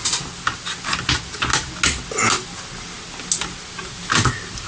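Plastic bottom cover of an Acer Aspire ES1-132 netbook clicking and knocking against the chassis as it is fitted on by hand: about eight short, sharp clicks at irregular intervals.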